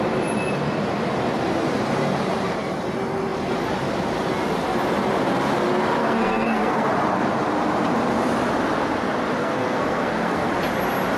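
Matterhorn Gotthard Bahn narrow-gauge trains moving slowly through the station: a steady rolling rumble mixed with street traffic, swelling a little just past the middle.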